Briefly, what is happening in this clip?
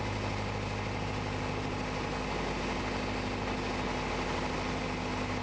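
Steady drone of a Piper PA-28-181 Archer's four-cylinder Lycoming engine and propeller in flight, heard inside the cabin.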